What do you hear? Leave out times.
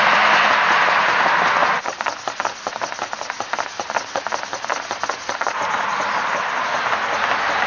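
Single-servo Arduino robot bug rocking and walking.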